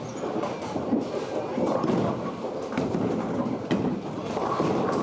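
Bowling alley din: bowling balls rolling along the wooden lanes and pins clattering, with a few sharp knocks about two and a half and three and a half seconds in.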